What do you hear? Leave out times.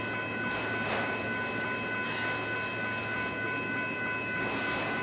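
Union Pacific autorack freight cars rolling past, their wheels clicking irregularly over the rail joints, with a steady high-pitched ringing tone above the rumble.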